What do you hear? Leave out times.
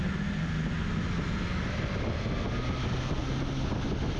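BMW S1000XR's inline-four engine running while riding, its note rising and falling with the throttle, under steady wind noise buffeting the microphone.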